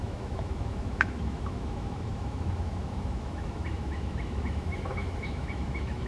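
A bird calling in the distance: a rapid series of short, high notes, about four or five a second, running for a couple of seconds from just past halfway, over a steady low rumble. One sharp click about a second in.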